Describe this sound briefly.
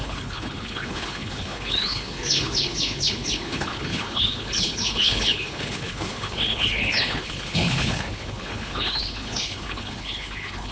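Bird calling over and over.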